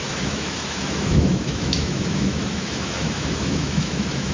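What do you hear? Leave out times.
Heavy rain pouring steadily.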